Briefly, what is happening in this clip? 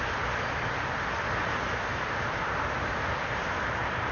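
A car driving at a steady speed: constant road and tyre noise with a low engine hum, unchanging throughout.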